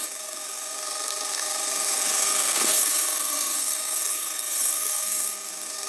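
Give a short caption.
Belt grinder running with a steady hum while a steel knife blade is ground against its abrasive belt.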